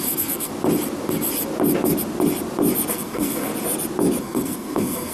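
A pen stylus writing on an interactive smart board: faint, irregular taps and soft scratching as strokes are drawn, about ten light taps in all.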